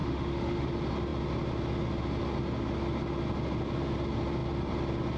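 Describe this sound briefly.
Single-engine propeller aircraft in flight, heard from inside the cockpit: the engine and propeller drone steadily with a strong held hum, over a haze of airflow noise, without change in power.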